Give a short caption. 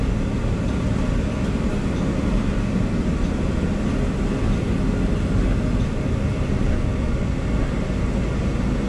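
Cabin noise of a moving city bus.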